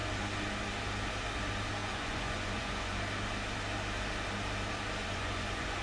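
Steady hum and hiss of running aquarium equipment, with a constant low mains-like drone and an even hiss, unchanging throughout.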